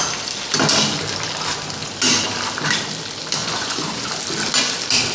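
Mutton pieces and whole tomatoes sizzling in hot oil in a metal karahi, with a metal spatula scraping and knocking against the pan about six times.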